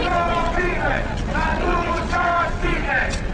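Protest crowd chanting slogans in loud, high raised voices over a steady low rumble; it starts suddenly just after the start.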